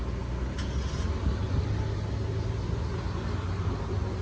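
Steady low rumble of distant city road traffic, with a couple of faint ticks about a second in.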